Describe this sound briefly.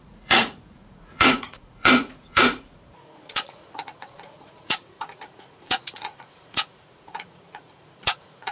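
Fret wire being hammered into a guitar fretboard with a fret hammer.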